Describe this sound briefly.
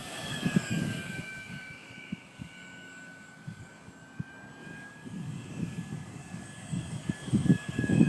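Electric motor and propeller of a Parkzone F4U-1A Corsair RC park flyer whining in flight, the pitch sliding up and down as it passes and changes throttle.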